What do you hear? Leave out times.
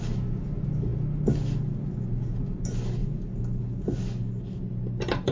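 Hands kneading a crumbly breadcrumb, Brazil nut, herb and butter mixture in a stainless steel bowl.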